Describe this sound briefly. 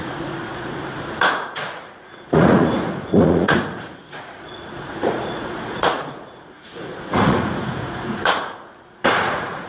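Baseball bat striking balls in a batting cage.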